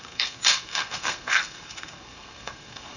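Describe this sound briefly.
Plastic shrink wrap being picked at and peeled off a Blu-ray case, crinkling and crackling.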